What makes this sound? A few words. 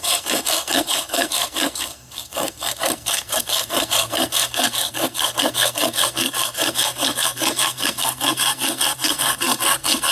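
hand saw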